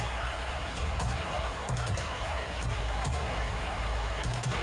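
Typing on a computer keyboard: irregular, scattered keystrokes with short pauses between them.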